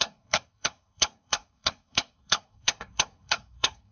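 Hammer blows on metal at the front of a VW 1.9 SDI engine: about thirteen quick, even strikes at roughly three a second, each a sharp clank with a short ring, knocking a seized part loose.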